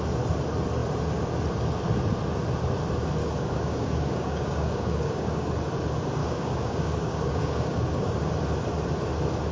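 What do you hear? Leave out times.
Steady low rumble of the Michigan paddlewheel cruise boat under way, heard from its open deck.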